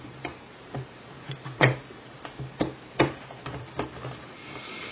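Scissors snipping through the seal sticker on a cardboard phone box: a run of sharp, irregular clicks, the loudest about two and three seconds in.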